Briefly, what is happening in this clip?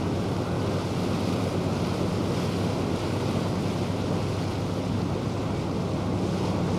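Boat under way: a steady low engine hum beneath wind buffeting the microphone and the wash of water.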